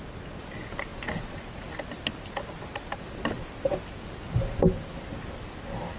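Scattered small clicks and ticks heard underwater through a submerged camera, irregular rather than rhythmic, with one sharp knock about four and a half seconds in that stands out above the rest.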